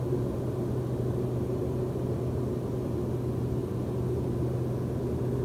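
Propeller aircraft engine droning steadily in cruise, heard from inside the cabin: an even low hum with a fainter steady whine over it.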